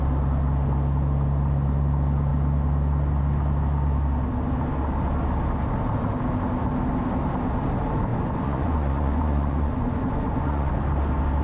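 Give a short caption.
Heavy diesel trucks running on the road with a steady, loud low drone.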